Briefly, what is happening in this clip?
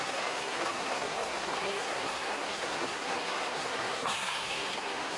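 Steady rushing of a shallow rocky stream running over small cascades.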